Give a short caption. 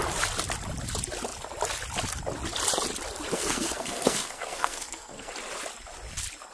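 Shallow rocky jungle stream, water rushing and splashing over stones, with a low rumble of wind on the microphone.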